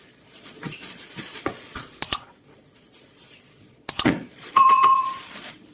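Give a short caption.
Plastic bag rustling and the hard shells of steamed crabs knocking and clattering as they are tipped into a plastic tub in a steel sink.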